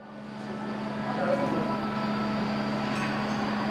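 A steady low mechanical hum under a background hubbub, fading in over the first second or so and then holding level.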